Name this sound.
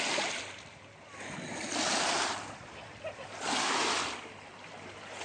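water splashing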